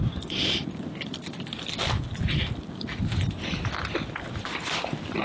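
A person biting into and chewing a slice of pizza with a crispy, partly burnt crust: faint, scattered crunches and mouth sounds.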